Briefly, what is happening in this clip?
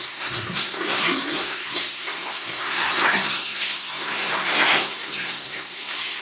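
Shower water running and splashing over a person's body, the splashing rising and falling as he moves under the spray.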